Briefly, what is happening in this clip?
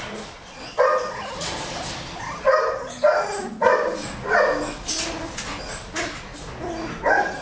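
Newborn Goldendoodle puppy crying: repeated short, high whimpering squeals in little runs, with brief pauses between.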